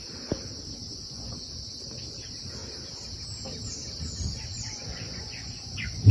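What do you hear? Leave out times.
A steady, high-pitched chorus of insects.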